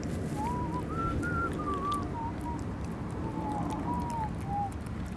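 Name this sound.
whistling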